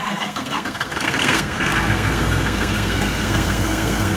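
Cold start of a 6.6-litre LMM Duramax V8 turbodiesel at about −25 degrees: the starter is already cranking, the engine struggles a little to turn over, catches about one and a half seconds in, and settles into a steady idle. The owner thinks it cranked before the glow plugs had warmed up.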